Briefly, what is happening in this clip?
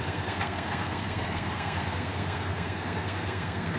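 Rice combine harvester's diesel engine running steadily, a low, even drone that does not change.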